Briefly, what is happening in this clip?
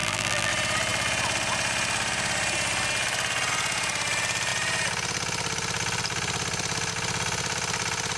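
Yağmur YET-510 walk-behind rotary tiller running steadily as it works through garden soil.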